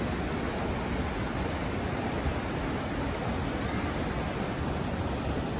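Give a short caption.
Steady rushing of Snoqualmie Falls and the river tumbling over rocks below it, an even, unbroken noise.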